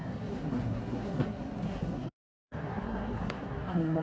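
A small motor running steadily with a low whirring hum, broken by a brief total dropout a little past halfway.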